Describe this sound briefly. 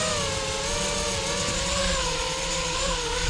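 Electric RC car's motor and gearing whining, the pitch rising and falling as the throttle changes, over the rumble of its tyres on grass and pavement.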